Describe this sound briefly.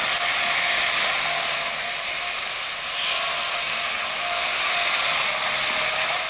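Amphibious all-terrain vehicles running across a snow-covered frozen lake.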